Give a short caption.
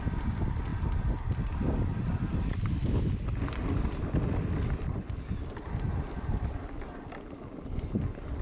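Mountain bike riding over a rough dirt track: rumble and rattle of the bike and tyres over the bumpy ground, mixed with wind on the microphone.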